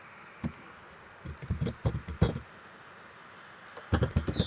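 Computer mouse and keyboard clicking in a few quick clusters of short taps, as a selection is drawn and filled in Photoshop.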